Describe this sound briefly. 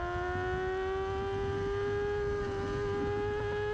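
Racing motorcycle engine at high revs, heard from the bike itself, with wind rushing over the mic.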